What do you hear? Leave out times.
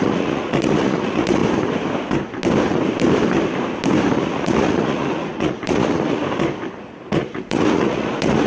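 A 49-shot consumer firework cake firing its tubes in quick succession: sharp launch reports and shell bursts. It starts with a few spaced shots.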